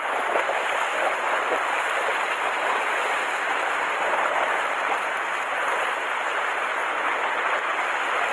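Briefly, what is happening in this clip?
Sea surf washing against a rocky shore: a steady, even rush of water with no breaks.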